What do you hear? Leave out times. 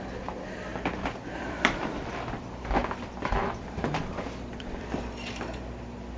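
Footsteps and handling noise with a few light knocks over a low steady hum, as a small metal heat-powered wood stove fan is carried across a room to a barrel stove.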